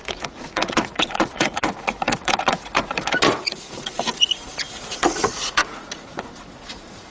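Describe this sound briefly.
Handling noise on a vintage Maxitone portable gramophone: irregular clicks, knocks and metallic rattles as the lever beside the turntable, the tonearm and the case lid are worked by hand.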